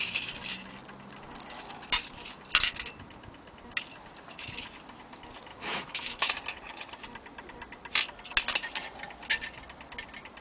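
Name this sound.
metal objects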